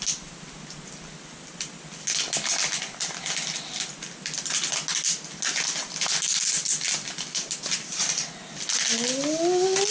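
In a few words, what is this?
plastic packaging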